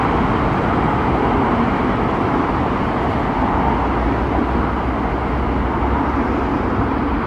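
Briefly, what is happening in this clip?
EMD G16 diesel-electric locomotive's engine running with a steady low hum, mixed with an even rushing noise.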